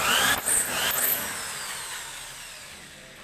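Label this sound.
power drill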